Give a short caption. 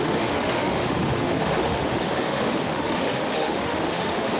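Passenger coaches of an express train running past at speed close to the platform.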